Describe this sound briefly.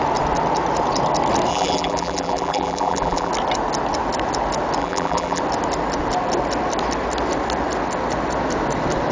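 A small mechanical clock movement's balance-wheel escapement ticking rapidly and evenly, with a few louder knocks.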